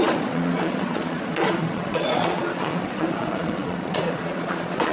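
Metal spatula stirring chicken keema in a non-stick pan over a steady sizzle, knocking and scraping against the pan about five times.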